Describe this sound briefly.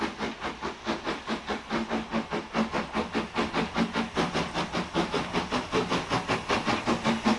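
Steam locomotive 2890 Douglas working hard as it approaches hauling coaches.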